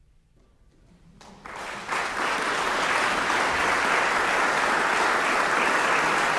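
Audience applause that breaks out about one and a half seconds in after a brief hush, then continues steadily.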